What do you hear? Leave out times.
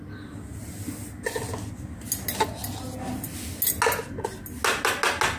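Plastic toy cookware clicking and clattering as pieces are handled and set down on a tiled floor: a few scattered clicks.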